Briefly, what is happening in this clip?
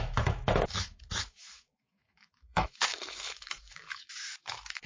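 Close-miked food-prep sounds.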